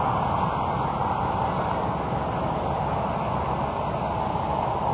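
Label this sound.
engine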